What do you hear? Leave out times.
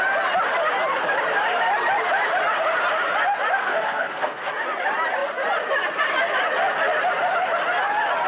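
Large live studio audience laughing hard and without a break, many voices at once, in response to a punchline.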